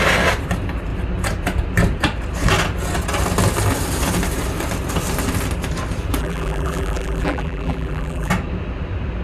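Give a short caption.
Cardboard photo box being opened and handled.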